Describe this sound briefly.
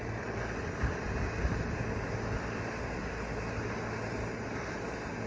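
Handheld torch flame hissing steadily as it heats an aluminum microchannel condenser coil for an Alloy Sol repair.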